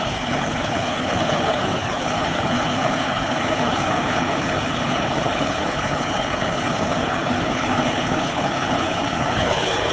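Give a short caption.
Handheld gas-cartridge blowtorch burning steadily while heating a copper pipe coupling for soft soldering with tin solder.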